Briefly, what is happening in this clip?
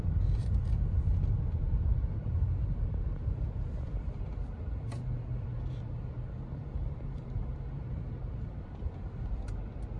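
Car cabin noise while driving.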